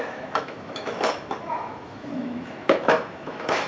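A few faint, light clicks and taps of wooden coloured pencils being handled and knocking together, scattered across a few seconds of near quiet.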